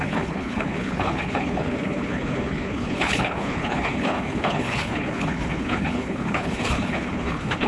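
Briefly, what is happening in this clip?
Hydraulic excavator's diesel engine running under load while its bucket chops and crushes an old oil palm trunk into chips.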